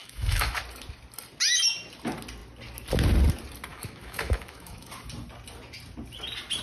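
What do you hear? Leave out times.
Red factor canaries fluttering their wings as they hop and fly about the cage, with scattered light taps from the birds at the seed dishes and a few short high chirps.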